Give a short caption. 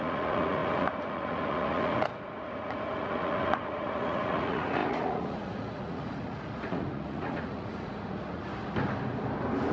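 Harrison M350 lathe running with a steady geared-headstock whine, broken by several sharp clicks as its levers are worked.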